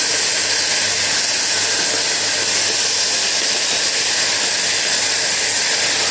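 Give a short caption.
Grated radish sizzling in hot ghee in an aluminium kadai, a steady hiss as its moisture steams off.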